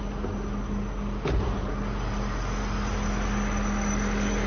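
Mercedes-Benz 420 SEL's 4.2-litre V8 idling steadily, smooth and quiet. A car door shuts once, about one and a half seconds in.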